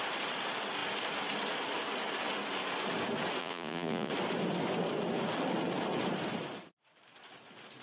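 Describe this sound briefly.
Heavy rain with thunder rumbling.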